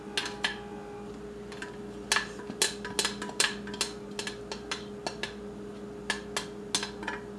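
Irregular light knocks and clicks of a metal steamer basket tapped against a bowl as steamed vegetables are emptied out, over a steady low hum.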